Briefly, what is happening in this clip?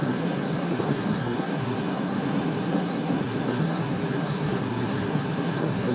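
Steady hiss with a faint electrical hum and no distinct events: background room tone and recording noise.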